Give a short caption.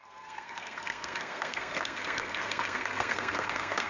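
Audience applauding in a hall, with many sharp individual claps.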